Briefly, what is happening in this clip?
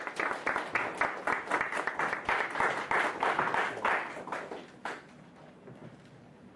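A small audience applauding.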